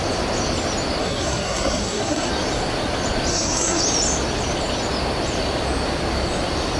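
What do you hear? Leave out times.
Outdoor rural ambience.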